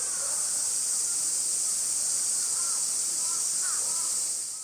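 Steady, high-pitched chorus of summer cicadas, with a few faint short calls over it. It fades out near the end.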